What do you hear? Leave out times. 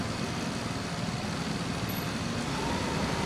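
Street ambience.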